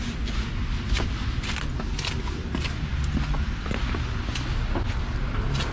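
Footsteps on a thin layer of wet snow, a short crunch about every half second, over a steady low rumble.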